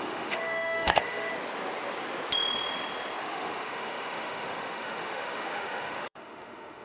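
City street ambience with a steady traffic hum. Two sharp clicks come about a second in, and a single bell ding rings out and fades about two and a half seconds in. Near the end the sound cuts abruptly to a quieter street hum.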